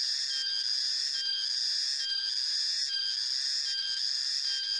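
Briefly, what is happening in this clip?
Cicada calling.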